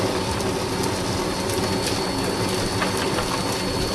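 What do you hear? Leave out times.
Lesu PC360 1/14-scale RC hydraulic excavator running: its hydraulic pump and motors give a steady hum while a thin high whine cuts in and out as it slews and works the arm.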